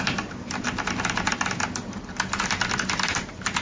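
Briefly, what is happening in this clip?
Typing on a Razer BlackWidow mechanical keyboard with Kailh orange switches.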